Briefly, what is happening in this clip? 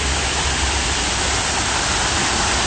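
Man-made rock waterfall pouring over stepped ledges into a pond: a steady rush of falling water, with a low rumble underneath.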